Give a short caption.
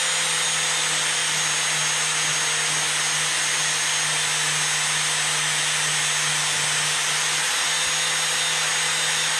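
Angle grinder running continuously under load, its abrasive disc grinding rust off the steel head of an antique hatchet.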